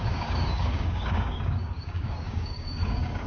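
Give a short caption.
Shantui DH17C2 crawler bulldozer working: its diesel engine runs steadily under load while the steel tracks squeal and clank. A handful of sharp knocks of steel and rock come through.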